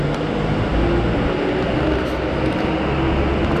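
Airport passenger minibus's engine running as it drives off, with a steady low drone and traffic noise.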